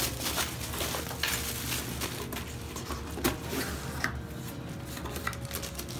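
Cardboard packaging being handled and opened: plastic wrap crinkling, cardboard rubbing, and the box lid lifting, with small sharp clicks and knocks throughout.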